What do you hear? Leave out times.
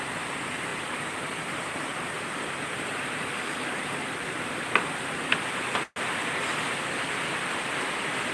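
Heavy tropical-storm rain falling steadily, an even hiss.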